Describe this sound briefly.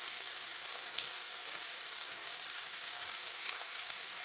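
Back bacon rashers and black pudding slices frying in a carbon steel pan: a steady sizzle with scattered pops and crackles.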